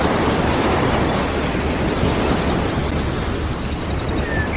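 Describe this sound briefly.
Outdoor nature ambience.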